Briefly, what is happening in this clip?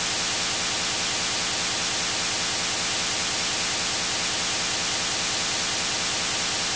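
Loud, steady white-noise static hiss, even across all pitches and unchanging throughout.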